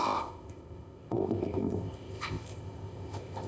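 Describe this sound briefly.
Metal spatula knocking and scraping against a cooking pan while fish curry is scooped out, a run of irregular clinks and short scrapes over a low steady hum.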